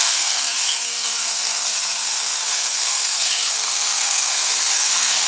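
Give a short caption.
Angle grinder cutting into the folded seam along the bottom edge of a sheet-steel truck door's outer skin, a harsh, high-pitched grind of disc on metal.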